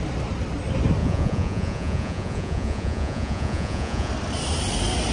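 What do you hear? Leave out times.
Street traffic: a steady low rumble of motor vehicles.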